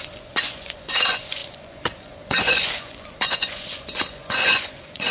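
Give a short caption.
Tools and rope being handled on the ground.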